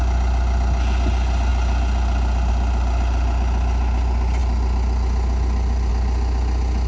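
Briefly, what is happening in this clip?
Diesel engine of a dual-mode vehicle (a minibus that runs on both road and rail) idling steadily.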